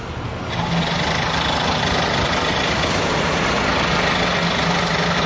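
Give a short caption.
Heavy machinery engine running on a crane assembly site, with a steady low hum under a noisy wash of site sound that changes abruptly a few times.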